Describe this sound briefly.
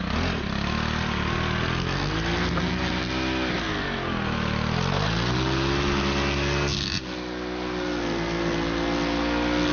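String trimmer's small engine running under throttle.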